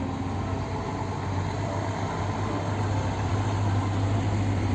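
Heavy diesel container truck's engine running with a steady low drone, with road traffic noise around it.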